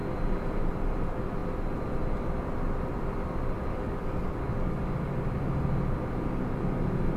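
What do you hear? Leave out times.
Steady outdoor background rumble with a constant machine hum underneath, and no distinct events.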